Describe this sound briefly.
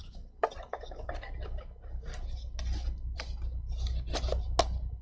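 A run of irregular clicks and light knocks from handling things at a desk: red cardboard coin boxes being put away and a computer keyboard and mouse being worked.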